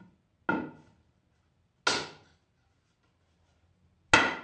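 Hatchet chopping into a wooden board: three sharp strikes about a second and a half apart, the last the loudest, with a faint tap just before the first.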